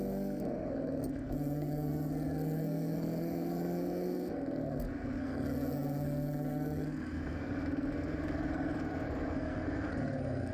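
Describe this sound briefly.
Exhaust note of a Camaro SS 1LE's 6.2-litre V8, heard right at the tailpipe of GM's NPP active exhaust in touring mode, under light throttle through upshifts and downshifts. The engine pitch climbs and drops several times as the gears change, over a low rush of road and wind noise.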